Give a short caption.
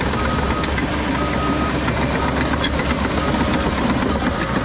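CAT D3 Next Gen crawler dozer's diesel engine running steadily under load as it pushes dirt.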